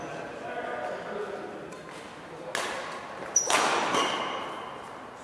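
Two sharp racket strikes on a badminton shuttlecock, a little under a second apart near the middle. The second is louder and rings on in the hall's echo, over faint background voices.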